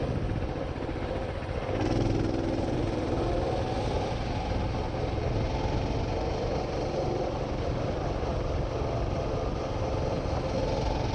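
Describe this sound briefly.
A small motor running steadily with a constant hum, mixed with wind and road noise from riding along a paved path.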